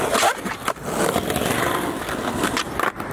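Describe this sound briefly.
Skateboard wheels rolling over rough concrete, a loud steady rolling noise.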